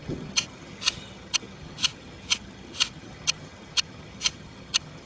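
Clock ticking steadily, about two sharp ticks a second.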